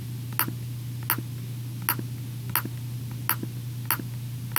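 Computer mouse button clicking eight times, a sharp single click about every two-thirds of a second, each click placing a point of a polyline.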